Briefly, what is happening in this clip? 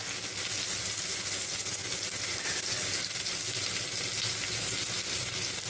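Chopped onions, freshly added, sizzling steadily in hot oil in a kadai as they begin to fry. They are stirred with a metal spatula, with a few sharp knocks of the spatula against the pan.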